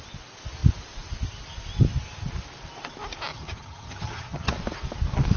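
A steady high-pitched insect trill, from crickets, with several dull low bumps and a few ticks from the rifle being handled.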